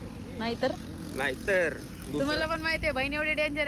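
People's voices, exclaiming and then laughing in quick repeated bursts in the second half, over a steady low rumble.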